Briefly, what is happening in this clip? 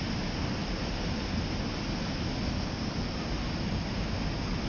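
Steady rush of turbulent river water churning below a dam spillway, an even wash of noise with no breaks.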